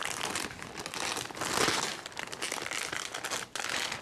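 Thin plastic protective wrap crinkling and rustling as it is pulled off a headlight housing, with a louder rustle a little under two seconds in.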